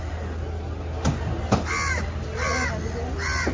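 Crows cawing: a caw at the start, then three more in a row about two-thirds of a second apart from the middle on. Two sharp knocks come in between, a knife striking the wooden cutting block while cutting fish, over a steady low hum.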